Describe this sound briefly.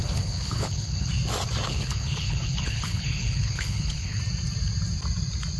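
Tropical forest ambience.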